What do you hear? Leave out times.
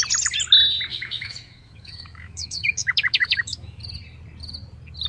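Common nightingale singing: varied phrases of whistled notes and rapid trills, separated by short pauses.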